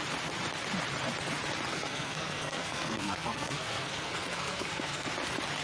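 Steady patter of rain falling on leaves and ground, with many small drop ticks scattered through it.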